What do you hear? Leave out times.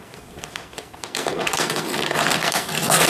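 Wrapping paper being ripped and crumpled off a gift box in quick, irregular tears for most of the stretch.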